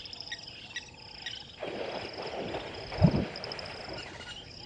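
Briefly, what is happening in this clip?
Birds chirping and calling in short trills over a steady, pulsing high insect trill.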